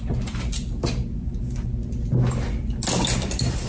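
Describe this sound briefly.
Scattered clicks and light knocks of barber tools being handled, about eight at uneven intervals.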